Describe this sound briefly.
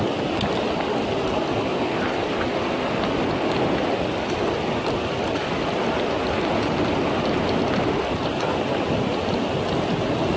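Steady rush of a fast river flowing over rocks.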